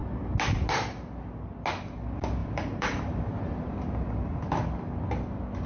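Plastic food container handled and knocked against a countertop: about nine sharp, irregular clicks and knocks, the loudest within the first three seconds.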